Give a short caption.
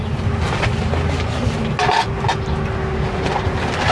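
Spoons clinking and scraping against a stainless steel mixing bowl as a cucumber salad is tossed, in irregular knocks with short pauses between them.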